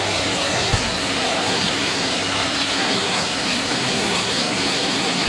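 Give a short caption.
Aquarium air bubblers and filters running: a steady rush of bubbling water over a low, even hum, with a few faint clicks.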